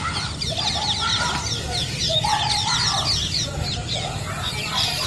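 A dense chorus of birds chirping, many quick falling notes overlapping, with lower calls mixed in.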